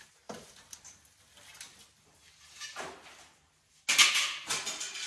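Rustling and crinkling of dry debris (leaves, paper, cardboard) being dug through by hand. It comes in a few short bouts, the longest and loudest about four seconds in.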